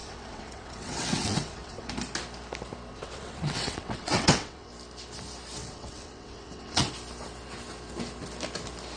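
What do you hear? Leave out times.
Plastic bags of water holding shipped fish being lifted out of a cardboard box and set down on a wooden workbench: scattered knocks and crinkling.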